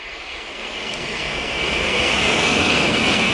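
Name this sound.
high-speed train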